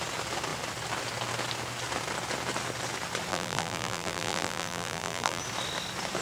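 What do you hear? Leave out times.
Steady patter of rain.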